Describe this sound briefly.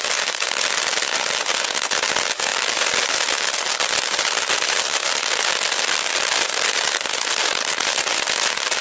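Shogun SF895 Pop Corn Fountain, a ground fountain firework, burning with a dense, steady crackle of many small pops over the hiss of its spark spray.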